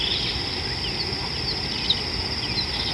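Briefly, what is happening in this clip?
Outdoor savanna ambience: a steady high insect drone, with many small birds chirping and twittering on and off throughout over a faint low background hiss.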